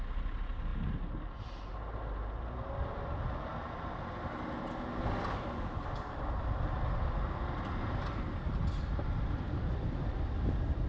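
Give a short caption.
Scania R580 truck's V8 diesel engine running through a slow manoeuvre.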